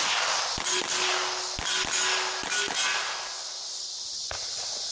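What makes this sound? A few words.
pistol shots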